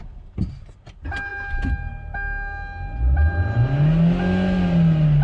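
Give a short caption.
A Hyundai car's engine is revved in park: it climbs to about 5,000 rpm and sinks back.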